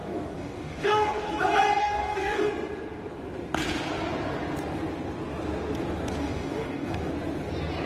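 A drill commander's drawn-out shouted marching command, ringing in a large hall, followed about two seconds later by one sharp stamp as the squad's feet strike the floor together. A low murmur of voices runs underneath.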